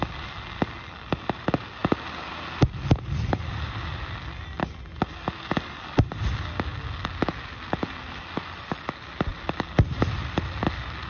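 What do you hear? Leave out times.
Aerial fireworks display: a steady run of sharp cracks and crackling.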